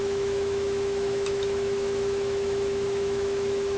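A steady, unwavering test tone from the Marconi 201A tube radio's speaker: the signal generator's modulation tone coming through the set, tuned to its IF frequency, played at low volume during alignment.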